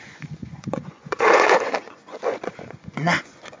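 A whippet mouthing and tugging at a plastic frisbee on paving stones: scattered clicks and scrapes, with one louder half-second noise about one and a half seconds in.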